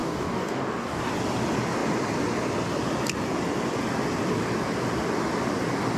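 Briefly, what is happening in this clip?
Steady rush of river water pouring over a low weir.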